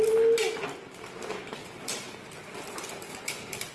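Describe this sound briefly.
Low ride-on trike rolling across a concrete floor, its hard wheels and metal frame rattling and scraping, with scattered clicks and knocks.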